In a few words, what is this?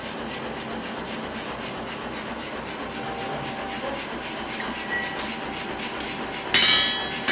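hammer and anvil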